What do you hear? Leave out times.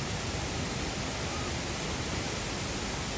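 Steady roar of the Iguazú Falls heard up close: an even, loud rush of falling water with no breaks.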